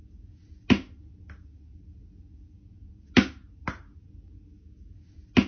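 A tennis ball bouncing on a desk and caught in the hand: a handful of short sharp knocks spaced irregularly, the ones about 1.3 and 3.5 seconds in fainter, over a low steady room hum.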